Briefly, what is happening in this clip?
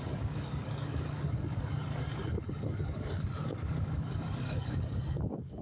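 A moving vehicle's engine and road noise, with wind buffeting the microphone.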